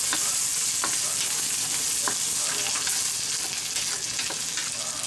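Spam and sweet corn sizzling steadily as they stir-fry in a hot pan, with a utensil clicking and scraping against the pan now and then.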